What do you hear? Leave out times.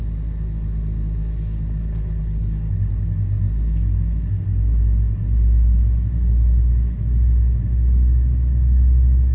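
Cabin noise of a Boeing 787-10 rolling slowly on the ground, heard at a window seat over the wing: a steady low rumble with a faint steady hum.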